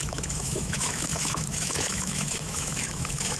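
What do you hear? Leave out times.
Soaked red dirt block crumbling and squelching as hands crush and knead it in a tub of muddy water.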